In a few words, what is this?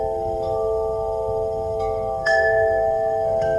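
chimes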